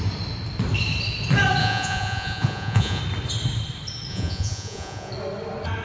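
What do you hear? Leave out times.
A basketball bouncing on a hardwood gym court, with repeated dull thumps. Sneakers squeak in short high chirps and players call out, all ringing in a large hall.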